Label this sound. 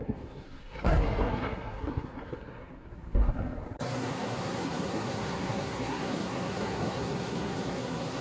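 floodwater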